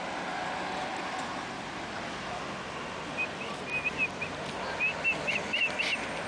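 Steady outdoor background noise of a town street, with two short runs of quick, high chirps from about three and a half seconds in.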